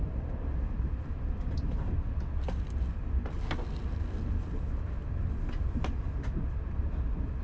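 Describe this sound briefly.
Shinkansen bullet train heard from inside the passenger car: a steady low rumble of the train running on the track.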